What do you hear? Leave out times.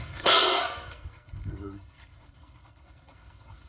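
A bully-breed dog panting.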